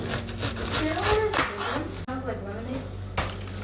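Plastic knife cutting the crown off a whole pineapple on a cutting board, a few sharp cutting sounds, with voices talking in the background.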